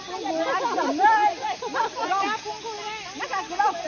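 Several women's voices talking and calling out over one another in lively outdoor chatter.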